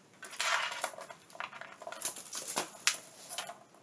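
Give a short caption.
Handling noises from tools and objects.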